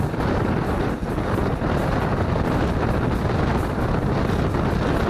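Strong wind buffeting the microphone: a loud, steady low rumble with no breaks.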